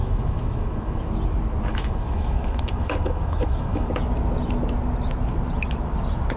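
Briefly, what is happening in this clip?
About half a dozen sharp, brief clicks and clinks of a spark plug socket and extension knocking against the outboard engine as a new spark plug is fitted by hand.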